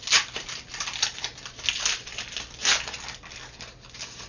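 Foil Pokémon booster pack wrapper crinkling as it is torn open and handled, in a run of short crackly rustles.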